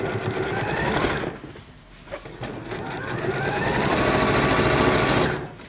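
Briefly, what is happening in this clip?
Sewing machine stitching a seam in two runs: a short burst that speeds up, a pause.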